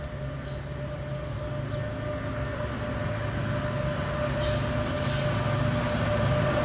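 Diesel-hauled freight train approaching, growing steadily louder: a low engine rumble under a steady high whine, with the rail noise filling out about five seconds in.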